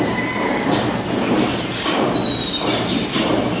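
Marker pen writing on a whiteboard: scratchy strokes with a couple of short high squeaks, over a steady low hum.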